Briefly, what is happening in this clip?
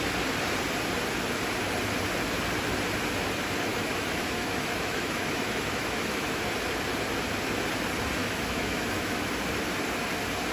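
Car wash equipment running: a steady, even rushing noise with no breaks.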